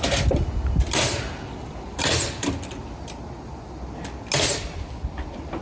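Carpentry work on wood: a handful of sharp, irregularly spaced knocks with a short ring, the loudest about a second, two seconds and four and a half seconds in.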